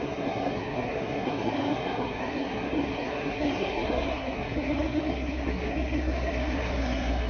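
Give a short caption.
A passenger train passing close by on the platform road, its coaches running over the rails.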